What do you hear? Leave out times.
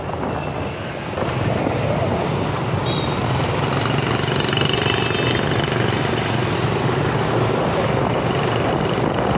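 Dense motorbike traffic heard from a moving motorbike: a steady mix of small scooter engines and road noise. Short high-pitched tones cut through a few times.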